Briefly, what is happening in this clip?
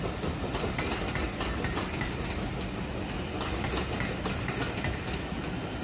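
BR Standard Class 4MT 4-6-0 steam locomotive 75014 Braveheart working past under steam.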